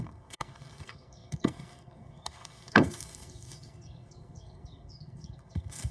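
Spades striking and scraping into soil, a few separate strokes with the loudest about two and a half seconds in. A bird sings a quick run of short repeated chirps about three and a half seconds in.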